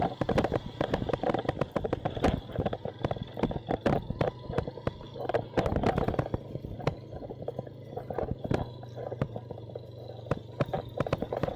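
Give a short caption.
Honda motorcycle engine running over a bumpy dirt track, with constant irregular clattering and knocks from the rough ride.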